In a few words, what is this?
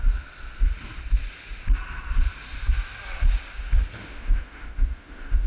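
footsteps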